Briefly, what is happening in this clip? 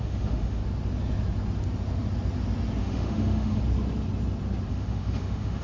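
Car's engine and road noise heard from inside the cabin as it drives slowly, a steady low rumble, with a few sharp clicks here and there.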